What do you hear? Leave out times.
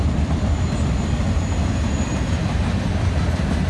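Freight train cars rolling past at close range.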